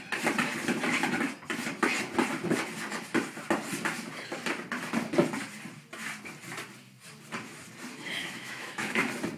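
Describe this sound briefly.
Small dog scrabbling inside a cardboard box after a toy, paws scratching and knocking against the cardboard in an irregular run of scrapes, rustles and knocks.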